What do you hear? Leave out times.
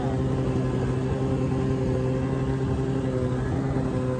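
Snowmobile engine running at a steady speed while being ridden, its pitch holding nearly constant throughout.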